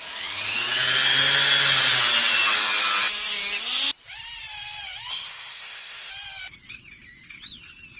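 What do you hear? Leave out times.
Handheld rotary tool (Dremel-type) with a small steel wire bit, whining at high speed against a steel CV joint to clean off rust.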